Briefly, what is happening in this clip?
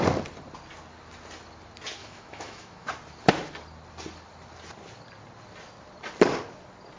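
Cardboard boxes of brake rotors and brake pads being set down on a table.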